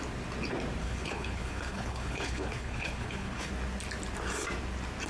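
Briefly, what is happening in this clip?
A person chewing and biting crispy fried pork belly (lechon kawali) and rice eaten by hand, close to the microphone, with irregular crunches and mouth clicks over a steady low hum.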